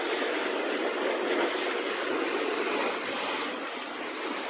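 Rough sea washing and breaking against rocks at the shoreline: a steady rushing noise, briefly stronger about three and a half seconds in.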